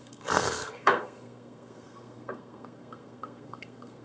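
A short rustling brush and a knock from tableware being set down, then a run of small liquid drips, about three a second, as liquid is tipped from a small bottle into a small dish.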